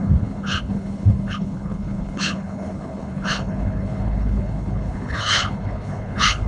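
Small dog (a Pomeranian) breathing audibly through its open mouth: short, airy breaths at uneven intervals, roughly one a second. A faint steady low hum sits underneath.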